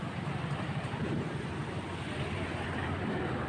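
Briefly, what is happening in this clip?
Street traffic noise: a motor vehicle engine running steadily, with a low rumble throughout.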